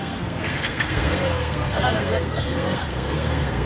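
Road traffic: a motor vehicle's engine runs past close by, getting louder from about a second in, with people's voices talking over it.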